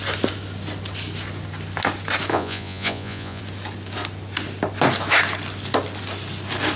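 A car carpet piece being handled and pressed into place during a test fit: scattered rustling with a few sharp clicks and knocks, the loudest a little under two seconds in. A steady low hum runs underneath.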